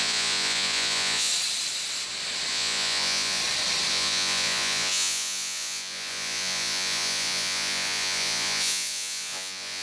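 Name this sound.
filling machine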